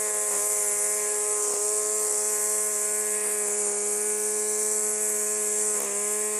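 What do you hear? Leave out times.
Craftsman 60-volt cordless string trimmer running at full speed: a steady, loud electric-motor whine with the hiss of the spinning nylon line, dipping briefly in pitch a few times as the line cuts into grass.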